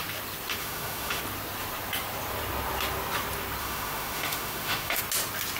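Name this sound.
plastic lens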